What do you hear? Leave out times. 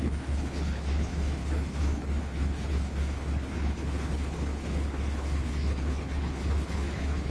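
Diesel engine of a stationary passenger train running at idle: a steady low drone that pulses slightly.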